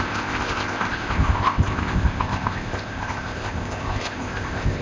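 Outdoor street ambience: a steady low rumble of wind buffeting the phone microphone, with a few faint scattered clicks and a faint steady high tone.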